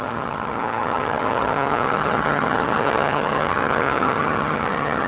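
A road vehicle passing by: a rushing noise that builds to its loudest about halfway through and fades towards the end.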